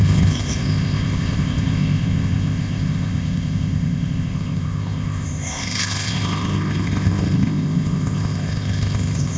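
Agria 9600 remote-controlled tracked mower's petrol engine running steadily while the mower drives across the grass.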